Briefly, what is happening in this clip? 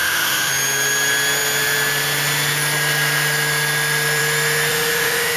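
Neiko mini bench grinder's high-speed motor running with no load, its whine slowly rising in pitch as it speeds up from about 7,800 to nearly 10,000 RPM.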